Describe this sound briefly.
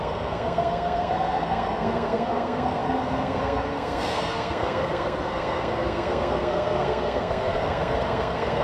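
Toei 10-300 series subway train pulling out, its motors whining in rising tones as it speeds up and its running noise building in the underground station.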